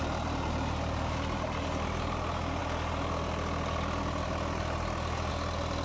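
Swaraj 855 FE tractor's diesel engine running steadily at about 1600 rpm under heavy load, driving a 7-foot rotavator through hard black clay.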